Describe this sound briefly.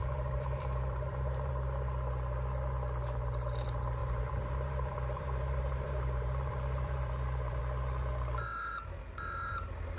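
A battery-powered toy construction vehicle: a steady low hum.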